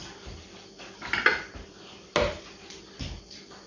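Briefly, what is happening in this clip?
A few light clicks and knocks of kitchenware being handled.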